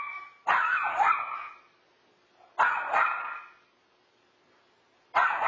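A dog giving four drawn-out barks, each about a second long. The first two come back to back, and the other two follow after short pauses.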